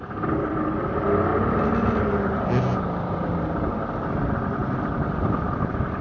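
Yamaha 225 outboard motor running steadily, with a constant drone.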